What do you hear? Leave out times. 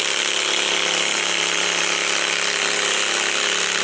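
Simplicity garden tractor's engine running.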